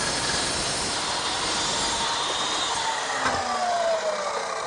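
Evolution 14-inch chop saw with a Rage multi-purpose blade cutting through a 2x4 with a screw in it, a dense whirring rasp. After about three seconds the motor is let off and winds down in a falling whine, with a click partway through.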